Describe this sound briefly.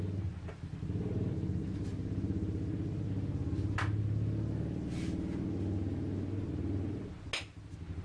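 A steady low mechanical hum with a few sharp clicks over it.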